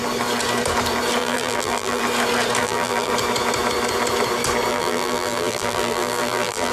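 Sunbeam stand mixer's motor running steadily at its slow kneading speed, dough hooks working a stiff bread dough in a stainless steel bowl. Occasional sharp clicks against the steel bowl, the loudest about 0.5 and 6.5 seconds in.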